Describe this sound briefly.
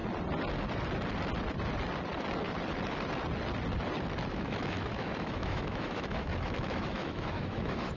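Steady wind rumble on the microphone with road noise from a vehicle driving along a paved road.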